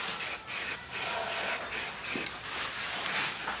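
Aerosol spray can of primer hissing as a light second coat is sprayed on, with a few brief breaks between passes.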